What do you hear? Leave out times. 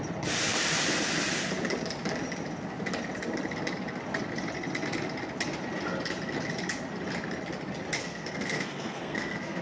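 Electric multiple unit standing at a platform with a steady low hum.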